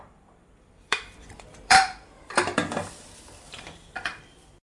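Aluminium pressure cooker being closed: a series of metal knocks and clanks as the lid is set on and turned to lock. The loudest clank, about two seconds in, rings briefly, and a cluster of rattling clicks follows.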